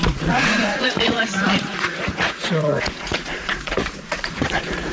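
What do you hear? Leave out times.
Footsteps on bare sandstone with the tapping of a trekking pole, a string of short sharp clicks, and faint voices of other hikers now and then.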